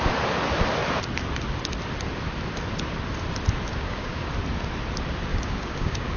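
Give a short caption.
A flowing creek's steady rush of water.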